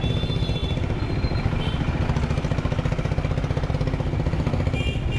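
Royal Enfield Himalayan's 411 cc single-cylinder engine running at low speed, a fast, even thudding of exhaust pulses, heard from the rider's seat.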